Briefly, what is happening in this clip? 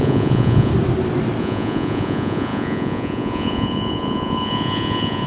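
Hanshin 5000-series 'Jet Car' electric commuter train running in and braking, with a rumble of wheels on rail.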